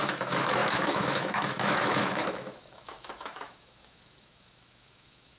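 Plastic surprise eggs clattering against each other and a plastic bowl as a hand rummages through them for about three seconds, then a few lighter clicks, and a single faint click near the end.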